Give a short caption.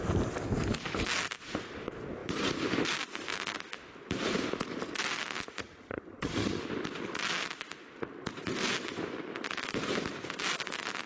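Pyromax Ignis 19-shot 30 mm firework battery firing: a long, continuous run of launch bangs and bursts in the air, one after another without a break.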